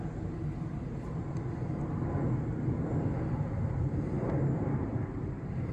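Steady low outdoor rumble that swells a little in the middle, with no distinct events.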